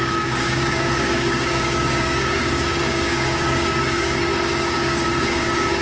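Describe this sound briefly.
Tractor-drawn strawberry runner cutter running steadily as its cutting heads work through the plants. It makes a constant mechanical drone with a steady whine that does not change in pitch.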